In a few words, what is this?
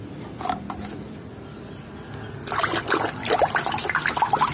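water splashing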